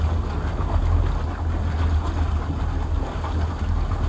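Twin Volvo 5.7 OSI V8 engines of a 2005 Regal 3060 express cruiser idling at the dock with a steady low rumble.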